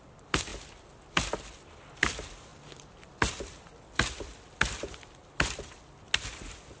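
A hatchet chopping into a fallen wooden branch: nine sharp strikes, a little under a second apart.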